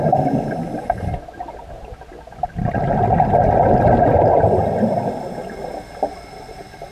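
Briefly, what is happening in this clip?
Scuba diver breathing through a regulator, heard underwater.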